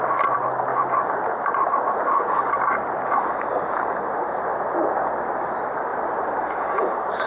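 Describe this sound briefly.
Shallow gravel-bed river flowing, a steady rush of water.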